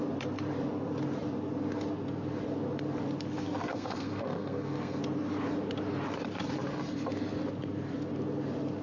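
A 100 kW wind turbine running in a picking-up wind: a steady mechanical hum with several fixed tones, carried through the tower to a hammock lashed halfway up it. Scattered sharp clicks and brief fabric rustles come from the hammock and gear as it moves.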